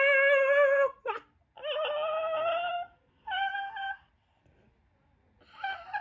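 A man's high-pitched, squealing laughter: four long held squeals with short gaps between, the last one shorter and fainter.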